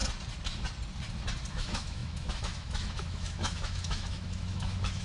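Machinery running with a low, continuous rumble and irregular sharp clacks, and a steady low hum that settles in about halfway through.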